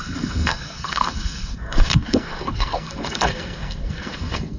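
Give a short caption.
Water sloshing and slapping against the hull of a small outrigger boat drifting at sea.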